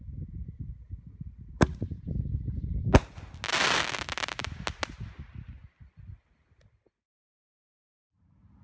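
A Boomer Fireworks Crackling Artillery Shell, a small canister shell fired from a fiberglass mortar tube. There is a sharp report about two seconds in, a louder bang about a second later as the shell breaks, then a dense crackle of many small pops for about two seconds, thinning out.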